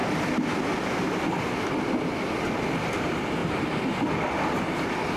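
Passenger train running at speed, heard from inside the carriage: a steady rumble of wheels on track with occasional faint clicks.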